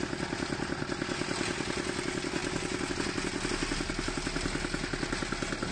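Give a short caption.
Walk-behind tractor's single-cylinder engine running with a fast, even chug while driving.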